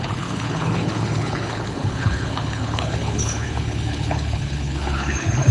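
Vehicle engines running with a steady low rumble on a rough dirt road, with a brief louder low knock near the end.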